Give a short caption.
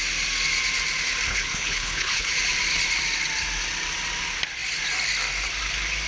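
Onboard sound of a go-kart engine under racing load.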